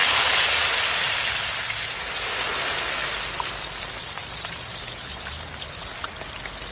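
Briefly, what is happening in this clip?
Cut okra (bhindi) going into hot oil in an iron kadhai and deep-frying.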